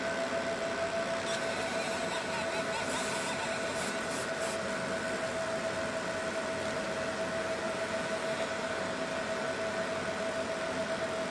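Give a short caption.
Laser engraver running as it engraves a pumpkin.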